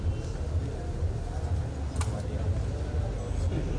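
Loud steady low rumble with faint voices under it and a single sharp click about two seconds in.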